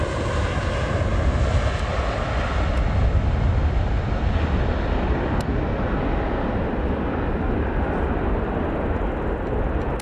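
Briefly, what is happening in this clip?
Boeing 757 jet engines at takeoff power: a loud, steady jet noise through the takeoff roll and climb-out.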